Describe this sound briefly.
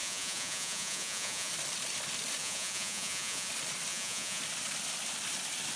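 Water rushing steadily from a thin, low-flowing waterfall.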